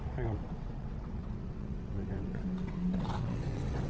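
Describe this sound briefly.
Steady low rumble of road traffic and vehicle engines.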